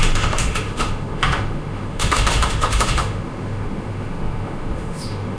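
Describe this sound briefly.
Typing on a computer keyboard.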